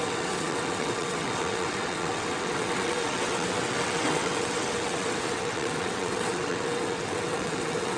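Steady drone of a ferry's machinery heard on board: a constant hum over an even rushing noise, unchanging throughout.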